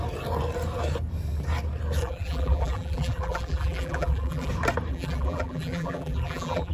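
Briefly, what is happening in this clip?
Wooden spoon stirring sauce in a pot, scraping and swishing against the bottom and sides in steady strokes, with a couple of sharper knocks of the spoon on the pot.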